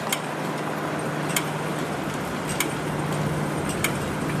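Road traffic at an intersection: a steady low hum of vehicle engines and tyre noise. A sharp, high tick repeats about every second and a quarter, four times.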